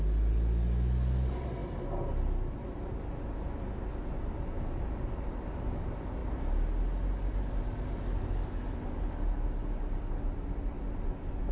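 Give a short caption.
Car driving along a road.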